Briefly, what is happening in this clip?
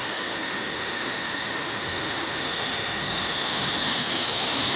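Model train running on its track with a continuous high-pitched squealing whine.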